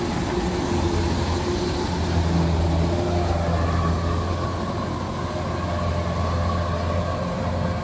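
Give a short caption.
Kubota DC-93 Extra combine harvester working at close range, cutting and threshing rice: a loud, steady low drone of engine and threshing machinery with chopped straw being thrown out the back.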